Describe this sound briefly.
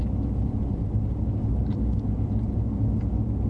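Steady low rumble of a 2020 Ram 1500 Rebel pickup driving at low speed, under 30 mph, heard inside the cab: engine and road noise, with a few faint ticks.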